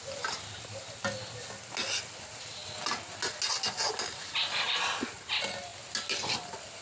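Urad dal vadas frying in hot mustard oil in a steel kadhai, a steady soft sizzle. A steel ladle clicks sharply against the metal a dozen or so times as the vadas are turned and lifted out, and the sizzle briefly grows louder about four seconds in.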